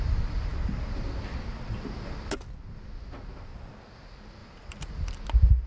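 A single sharp report from a legal-limit (sub-12 ft-lb) pre-charged air rifle, an Air Arms Ultimate Sporter, fired at a rat about two and a half seconds in, over a steady hiss. Near the end come a few light clicks and a dull knock.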